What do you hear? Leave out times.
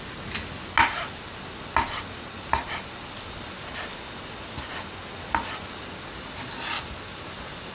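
Kitchen knife chopping on a cutting board.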